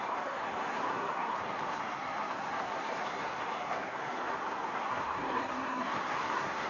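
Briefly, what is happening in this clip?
Steady city road traffic: cars driving past on a wide street.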